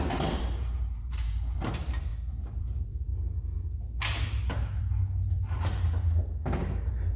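About six short, irregular knocks and scrapes as a small L bracket is worked onto a sheet-metal garage wall with a cordless drill, over a steady low hum.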